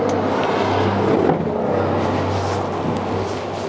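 Steady low hum and rumble of a motor vehicle engine running nearby, with a single sharp knock about one and a half seconds in.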